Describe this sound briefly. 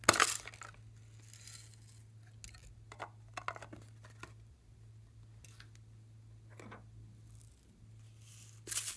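Handling of small plastic containers and slime toppings: sprinkles poured into a glass dish, a container lid twisted off, and short rustles and clatters in several separate clusters. A steady low hum runs underneath.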